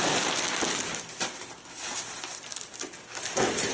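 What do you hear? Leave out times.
Plastic packaging and crumpled packing paper rustling and crinkling as a folded pop-up fabric play tunnel is lifted out of its cardboard box.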